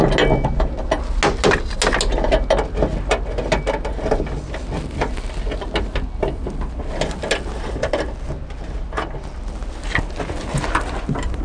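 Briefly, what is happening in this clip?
Scattered clicks and knocks of hand work at a 2001–2005 Honda Civic trunk lid's hinges: a ratchet with a 10 mm socket tightening the hinge bolts and metal parts being handled, over a low steady rumble.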